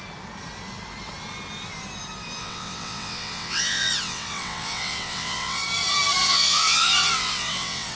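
DJI Avata FPV drone's motors and propellers whining, the pitch shifting up and down with the throttle. About halfway through the pitch jumps up sharply, then the whine swells louder and higher with a rush of air before easing off near the end.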